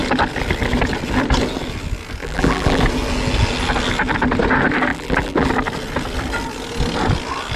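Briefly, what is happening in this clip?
Scott Spark mountain bike descending a rocky dirt singletrack: a steady rush of wind on the microphone over the tyres rolling on dirt and stones, with frequent short knocks and rattles from the bike as it hits rocks.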